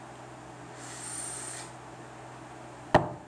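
A drag on a vape: a soft hiss with a faint high whistle for about a second as air is drawn through the atomizer. A single sharp knock near the end is the loudest sound.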